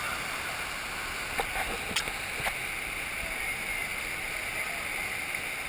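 Whitewater rapid rushing steadily. A few sharp clicks come around one and a half seconds in, one of them a loud knock.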